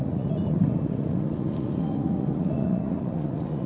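Car engine running steadily with road and tyre rumble, heard from inside the cabin while driving.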